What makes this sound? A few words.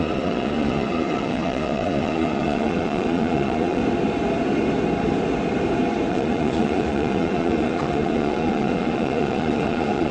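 gas burner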